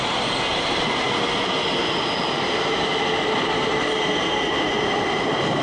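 Stockholm metro (tunnelbana) train pulling into the station and rolling past along the platform. Its wheels and running gear give a steady rumble, with a high-pitched whine held over it.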